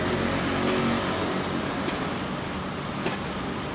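Steady car noise heard inside a stationary car's cabin, with a couple of faint clicks partway through.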